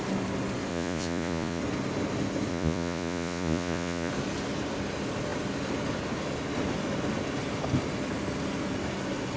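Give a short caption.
Steady engine and road noise heard inside the cab of a moving vehicle, with a few short clicks and knocks.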